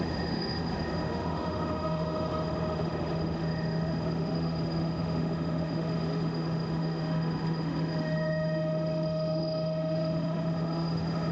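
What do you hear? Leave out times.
Helicopter engine and rotor running steadily at power, heard from inside the cabin, with a constant high whine over the rotor noise, as the helicopter lifts off.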